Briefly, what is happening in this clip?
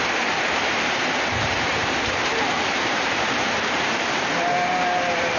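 Heavy rain falling steadily on vegetation, a dense even hiss, with some wind.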